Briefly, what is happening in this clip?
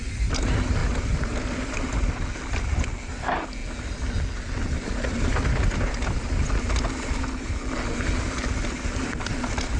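Wind buffeting the microphone during a fast mountain-bike descent, with tyres rumbling and the bike rattling over a rough dirt trail in many small knocks.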